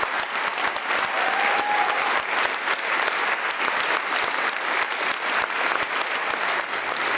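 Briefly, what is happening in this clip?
A large audience applauding steadily, dense continuous clapping with a couple of brief voices calling out over it.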